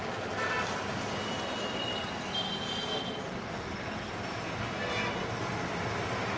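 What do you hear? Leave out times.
Steady town traffic noise with short, high horn toots now and then.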